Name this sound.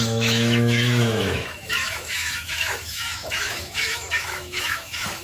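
cow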